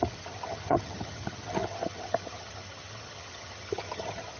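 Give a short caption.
Muffled underwater handling noises of spearfishing gear and a speared carp.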